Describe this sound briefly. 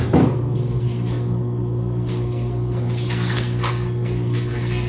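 Household room tone: a steady low hum, with faint scattered knocks and rustles from elsewhere in the house.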